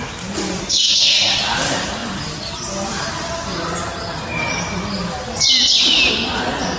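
Buddhist monks chanting low in unison through the hall. Brief high bird chirps break in about half a second in and again about five and a half seconds in.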